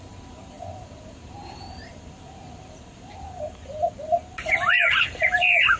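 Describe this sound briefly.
Birds chirping.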